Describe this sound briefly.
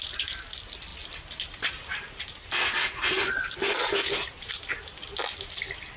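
Water splashing and dripping in irregular, sharp little splashes, with a few short bird chirps.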